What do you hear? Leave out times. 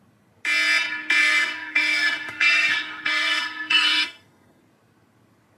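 Smartphone alarm ringing with a quirky, buzzy tone.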